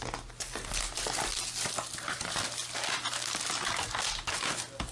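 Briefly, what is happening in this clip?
Plastic wrapping being torn and crumpled while sealed trading-card hobby boxes are unpacked and handled: irregular crinkling and crackling throughout.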